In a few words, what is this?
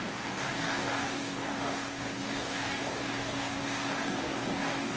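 dog dryer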